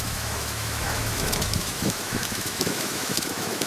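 Pear tree leaves and twigs rustling and crackling as pears are pulled from the branches, with a low rumble underneath that stops about one and a half seconds in.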